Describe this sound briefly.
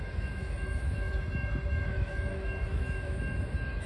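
Freight train of autorack cars rolling past at a grade crossing: a steady heavy rumble of wheels on rail.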